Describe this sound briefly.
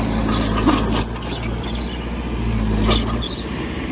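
Bulldozer working: its diesel engine running steadily under load, with a squeal and rapid clatter from the steel tracks. The engine note shifts pitch a couple of times.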